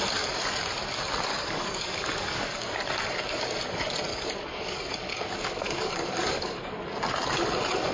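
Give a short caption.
A 1/10-scale RC crawler's brushed 540 electric motor and gear drivetrain whining at low, wavering pitch, with crunching of dry leaves and rock under the tyres, the sound slowed to half speed.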